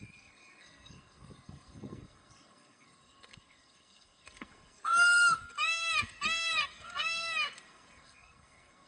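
Peacock (Indian peafowl) calling: four loud calls in quick succession about halfway through, each rising then falling in pitch, the first one the longest and loudest.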